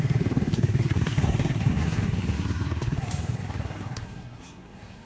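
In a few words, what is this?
motorcycle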